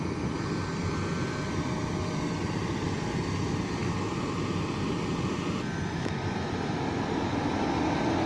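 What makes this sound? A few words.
train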